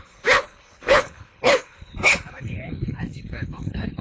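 A dog barking five times in quick succession, about one sharp, high bark every half second. Fearful, defensive barking from a frightened dog.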